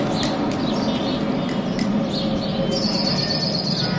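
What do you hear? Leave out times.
Birds chirping repeatedly.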